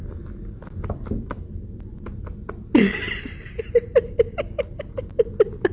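A person laughing in short, sharp bursts, about five a second, over the last few seconds. About two and a half seconds in, a sudden loud sound falls in pitch, and a low rumble of handling noise runs underneath.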